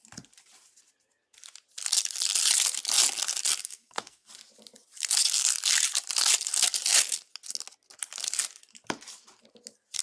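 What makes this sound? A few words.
card pack wrapper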